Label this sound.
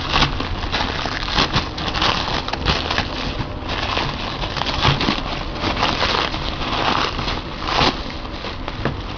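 plastic wrap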